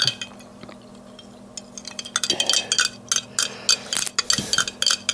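A spoon clinking against a cup while powdered kava is stirred into coconut water: a run of light clinks, a pause of about two seconds, then more clinking.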